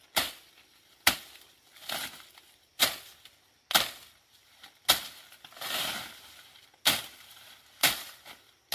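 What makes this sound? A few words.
machete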